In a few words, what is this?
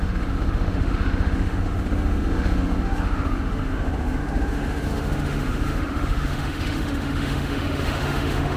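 engine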